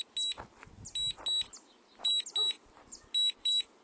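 Drone remote controller sounding its warning alarm: high-pitched double beeps repeating about once a second. This signals a weak or lost control signal while the DJI Mini 3 Pro flies itself back home.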